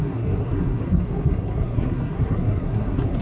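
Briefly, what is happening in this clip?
Ice being scraped off a frosted car windshield in quick, irregular strokes, heard from inside the car.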